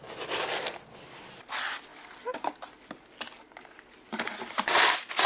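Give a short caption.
Cardboard shipping boxes and brown wrapping paper being handled: irregular rustling, crinkling and scraping of paper and card, with small knocks.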